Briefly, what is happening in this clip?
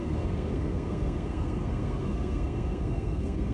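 Airbus A321 jet engines at takeoff thrust during the takeoff roll, heard inside the cabin over the wing.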